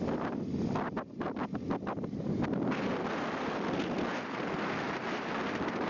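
Wind buffeting the microphone of a helmet camera on a slowly moving motorcycle, coming and going in gusts, over the motorcycle's engine running.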